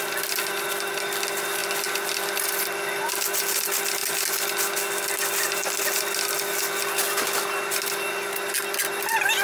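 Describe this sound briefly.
Clear cellophane wrap crinkling and crackling in bursts as it is gathered and handled by hand, over a steady faint hum.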